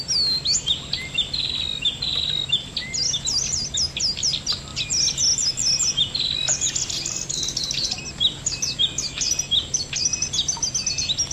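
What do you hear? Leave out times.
Ashy tailorbird (jongkangan) singing: rapid runs of short, high chirps repeated almost without pause.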